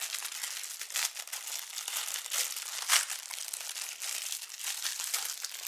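Plastic packaging of a urine sample cup crinkling and crackling in the hands as it is handled and opened: a dense, continuous run of crackles with a sharper crackle about three seconds in.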